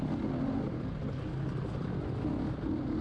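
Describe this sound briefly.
GasGas EC250 two-stroke dirt bike engine ridden hard.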